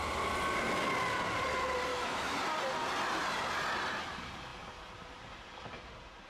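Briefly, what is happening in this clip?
Locomotive-hauled freight train of covered hopper wagons passing close by.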